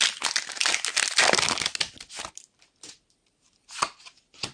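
A foil trading-card booster pack wrapper crinkling and tearing as it is ripped open, lasting about two and a half seconds. After a pause, two brief rustles near the end as the cards are handled.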